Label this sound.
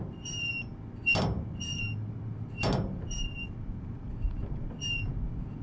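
window blinds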